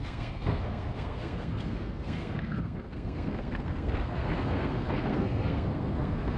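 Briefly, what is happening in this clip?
Wind buffeting the camera's microphone.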